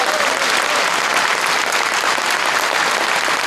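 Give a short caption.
An audience applauding.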